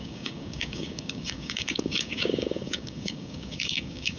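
Roll of clear sticky tape being handled and peeled: scattered sharp clicks and crackles, with a short buzzing rasp about two and a half seconds in as tape pulls off the roll.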